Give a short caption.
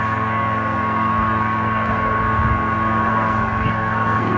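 Dark ambient soundtrack drone: layered sustained low and mid tones humming steadily.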